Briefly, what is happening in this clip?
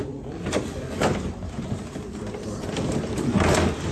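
Indistinct background chatter of people in a busy room.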